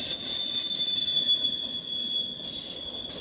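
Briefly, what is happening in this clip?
Long CSX freight train of double-stack container cars and auto racks rolling across a curved trestle. Its wheels squeal in several high, shifting tones over a steady rumble and clatter of the cars.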